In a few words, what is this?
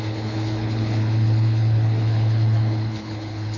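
machine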